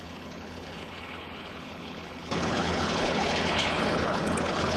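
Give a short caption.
Diesel engine of a Bobcat skid-steer loader running close by, a steady low drone.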